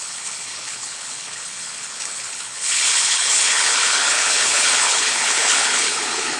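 Pork leg sizzling in hot fat in an aluminium pot; about three seconds in, water is poured onto it and the sizzle jumps to a loud steaming hiss. A few short knocks near the end as the pot's lid goes on.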